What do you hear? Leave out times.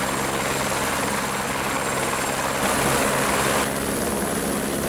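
Helicopter turbine and rotor running at full speed with a steady high whine.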